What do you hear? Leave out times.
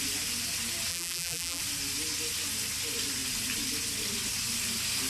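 A steady hiss, with faint voices murmuring underneath.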